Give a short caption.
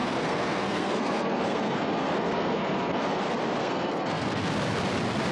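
Water rushing uncontrolled out of a failed dam spillway gate.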